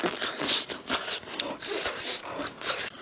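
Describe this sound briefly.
Close-up chewing and lip-smacking while eating grilled catfish.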